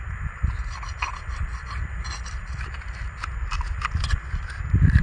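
Steel rebar bar prying at oyster shells stuck to rock: a scatter of small scrapes and clicks of metal on shell, with low rumbling near the end.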